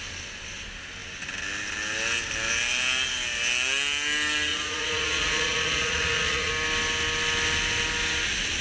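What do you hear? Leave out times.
Racing scooter engine at full throttle.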